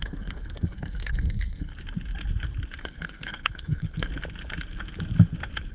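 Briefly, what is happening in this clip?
Underwater sound picked up by an action camera's housing on a free dive.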